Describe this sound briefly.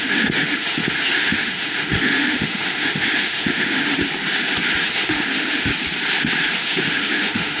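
Footsteps on a dirt hiking trail at a steady walking pace.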